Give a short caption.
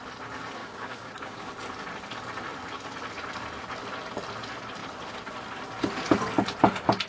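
Nettle leaves sizzling in a metal pan over a wood fire.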